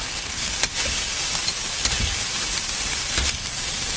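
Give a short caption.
Chicken strips and minced garlic sizzling in hot oil in a carbon-steel wok, stir-fried with a spatula that clicks and scrapes against the wok now and then.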